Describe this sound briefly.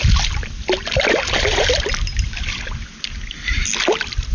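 Hooked pike thrashing and splashing at the water's surface on the line beside the boat, in several short bursts, over a steady low rumble.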